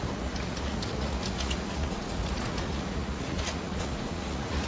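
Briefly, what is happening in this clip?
Irregular, scattered clicks of a computer mouse and keyboard, over a steady low hum.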